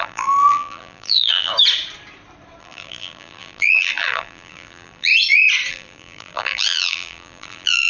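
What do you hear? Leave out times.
Alexandrine parakeet calling loudly.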